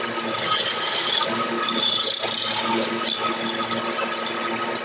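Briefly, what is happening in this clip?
Wood lathe running steadily with a hum and a fixed whine, while a hand-held turning chisel cuts the spinning gamari wood spindle in spells, a scraping hiss that comes and goes.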